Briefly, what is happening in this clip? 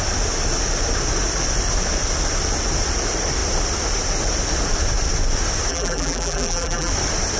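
Wind rumbling on the action-camera microphone.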